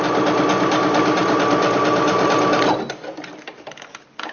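Electric sewing machine running steadily, zigzag-stitching with a steady hum and rapid needle strokes. It stops abruptly about three seconds in, followed by a few light clicks.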